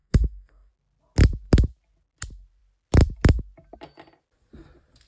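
Sharp clicks and knocks from handling a cordless drill and wood screws: one about half a second in, then two quick pairs around one and a half and three and a half seconds in, with faint ticks after.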